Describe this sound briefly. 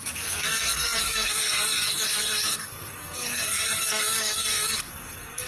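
Electric nail drill with a small bit grinding at the cuticle area of a hard-gel nail. It gives a high motor whine whose pitch wavers up and down as the bit is pressed on and eased off, in stretches with short lulls between them.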